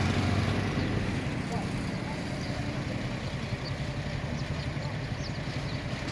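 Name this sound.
motorcycle engine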